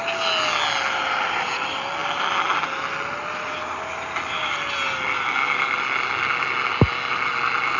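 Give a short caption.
Handheld electric angle grinder cutting a steel reinforcing rod: a steady motor whine that sags in pitch as the disc bites into the steel and rises briefly when the pressure eases, over a hissing grind of disc on metal.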